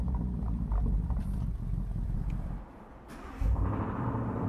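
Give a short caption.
Mansory Range Rover SV's 4.4-litre V8 running, heard at the exhaust.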